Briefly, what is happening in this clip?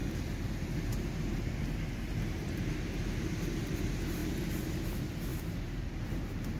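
A steady low rumble.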